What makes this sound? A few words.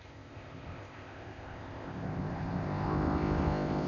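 ride vehicle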